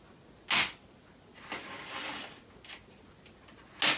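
Two sharp pops about three seconds apart, each dying away quickly: a kitchen knife jabbed at the plastic film sealing a tray of meatballs.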